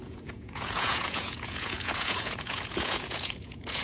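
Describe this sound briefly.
Clear plastic packaging crinkling and rustling in uneven bursts as metal candle holder parts are unwrapped by hand.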